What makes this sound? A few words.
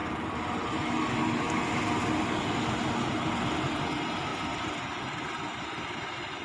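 train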